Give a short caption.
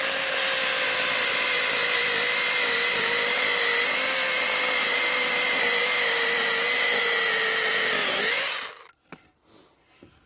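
Hychika CS18D 18 V brushless cordless mini chainsaw cutting through 3-inch round logs: four runs of its whining motor and chain.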